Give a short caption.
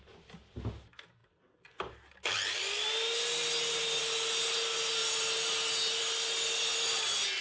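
Knocks, clicks and short squeaks of wood and tools being handled.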